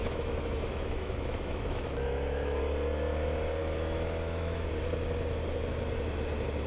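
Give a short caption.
Motorcycle engine pulling hard along a road, its pitch rising several times and dropping back as it shifts up through the gears, over steady wind and road noise.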